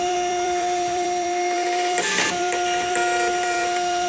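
Dymo LabelWriter 4XL thermal label printer feeding out a shipping label. Its feed motor gives a steady whine on two notes, broken briefly a little over two seconds in by a short burst of noise and a couple of clicks.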